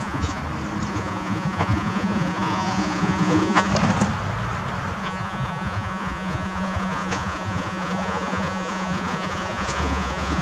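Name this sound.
engine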